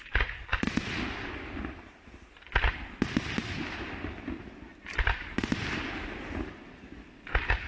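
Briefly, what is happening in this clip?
Aerial fireworks shells bursting one after another.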